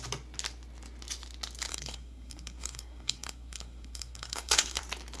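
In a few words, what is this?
booster pack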